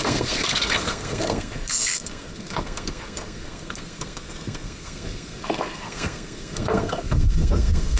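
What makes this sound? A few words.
fish splash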